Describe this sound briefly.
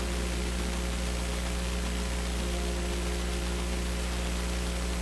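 Steady electrical mains hum with a faint hiss in the audio feed, a low buzz with a few higher overtone tones, unchanging throughout.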